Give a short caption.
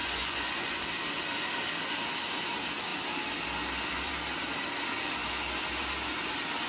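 Vertical band sawmill running as its carriage feeds a teak log through the blade.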